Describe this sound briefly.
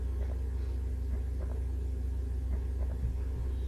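Steady low background hum with a faint buzz, with scattered faint clicks and taps over it.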